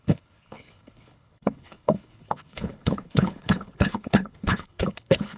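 Wooden pestle pounding red chilies in a mortar: a steady run of dull thuds that starts about one and a half seconds in and quickens to about four strokes a second.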